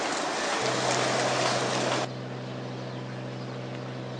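Wind noise on the microphone that cuts off suddenly about two seconds in. It leaves a steady low hum from the docked ferry's engines.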